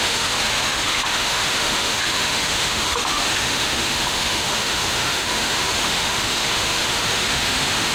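Steady outdoor background hiss, with a few faint short clicks about half a second in and again about two and a half seconds in.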